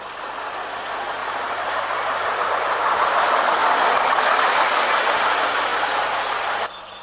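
Double-decker bus driving past at close range: its engine and tyre noise grows to a peak as it goes by, then cuts off abruptly near the end.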